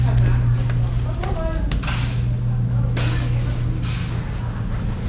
vancouver - east georgia street - chin. market
in a chinese supermarket in china town
soundmap international
social ambiences/ listen to the people - in & outdoor nearfield recordings